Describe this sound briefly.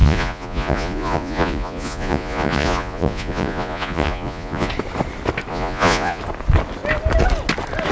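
Footsteps on a dry dirt-and-gravel hiking trail, irregular, with occasional sharper taps.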